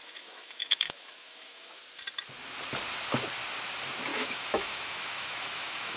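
Sharp little metal clicks from fittings being handled on the compressor pump, then a few faint soft bumps as a heavy electric motor is set down on its rubber-padded mounting plate.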